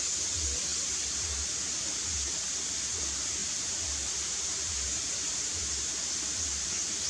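Steady rushing of flowing water from a stream, with irregular low rumbles underneath.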